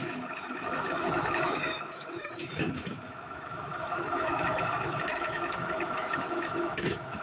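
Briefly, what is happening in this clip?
Cutlery polishing machine running with a steady motor hum, while cutlery rattles and clinks as the pieces pass through and drop out into a plastic tray.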